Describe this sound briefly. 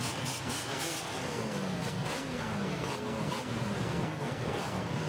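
A pack of dirt bike and ATV engines running together, several revving at once so their pitches rise and fall over one another above a steady drone of idling engines.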